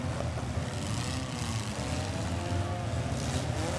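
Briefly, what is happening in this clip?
Several four-cylinder demolition derby cars running hard at once, their engines revving up and down in overlapping pitches, with a few sharp knocks of cars colliding.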